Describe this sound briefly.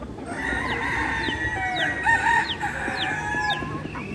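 Roosters crowing one after another, several long crows across the stretch.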